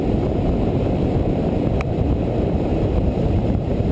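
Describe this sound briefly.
Steady, loud wind rumble on the camera's microphone during a fast downhill skateboard run, mixed with the roll of skateboard wheels on asphalt.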